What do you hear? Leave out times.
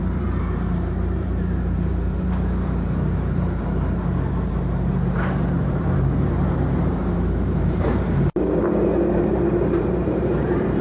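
A motor vehicle engine running steadily.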